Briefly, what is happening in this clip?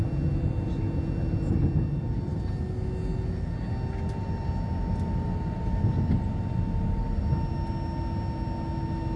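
Airbus A319 cabin noise while taxiing to the gate: a steady low rumble of idling jet engines and air-conditioning.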